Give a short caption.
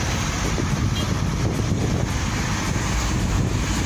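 Steady low rumble of road and wind noise heard from inside a moving vehicle driving through traffic.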